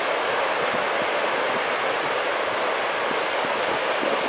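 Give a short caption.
Ocean surf: a steady rush of waves breaking and washing in, with wind buffeting the microphone.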